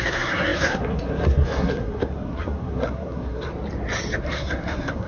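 Crisp crunching as kernels of supersweet corn on the cob are bitten off and chewed, coming in short crackly bursts. There is a single dull knock about a second in.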